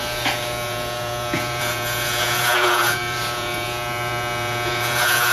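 Electric hair clippers running with a steady buzz as they are pushed through a man's hair. The buzz gets briefly louder once, about three seconds in.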